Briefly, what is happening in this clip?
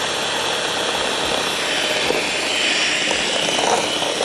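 Anex electric hand mixer running steadily, its beaters whipping instant coffee, sugar and hot water into dalgona coffee foam.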